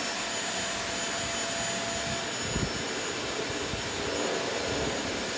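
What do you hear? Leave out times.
Vacuum cleaner running steadily as its floor head is worked over a shag rug: a steady rushing noise with a high whine, plus a few dull bumps.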